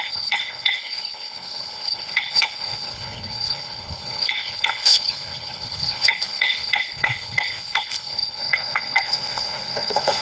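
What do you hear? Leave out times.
Wood chisel chopping into a short log round.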